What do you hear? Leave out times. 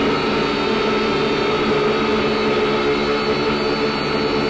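Small drone's electric motors and propellers whining steadily close to the microphone.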